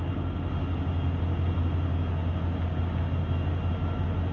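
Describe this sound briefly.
Diesel freight locomotive running as it approaches slowly, a steady low engine rumble that holds level throughout.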